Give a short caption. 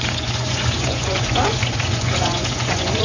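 Chopped food sizzling as it fries in a nonstick frying pan while it is stirred with a silicone spatula.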